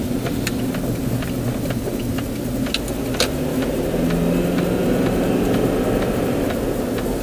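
Car engine and road noise heard from inside the moving car, with scattered light ticks and clicks. About halfway through, a steady hum comes up and the noise gets a little louder.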